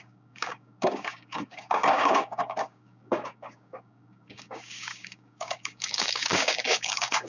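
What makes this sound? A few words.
card pack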